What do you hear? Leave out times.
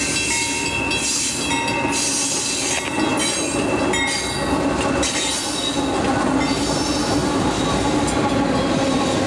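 A loaded Union Pacific coal train passing close by at a grade crossing.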